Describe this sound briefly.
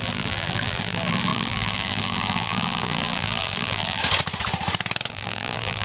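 Pre-1965 trials motorcycle engine running at low revs close by as the bike climbs a rocky stream bed.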